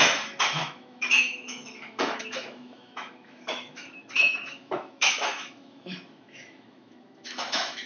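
A string of irregular light clinks and clatters of hard objects, some ringing briefly, like crockery and cutlery being handled.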